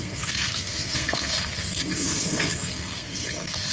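Rustling and footsteps through tall grass and splashing in a shallow muddy puddle, with a high-pitched chirp repeating about every half second.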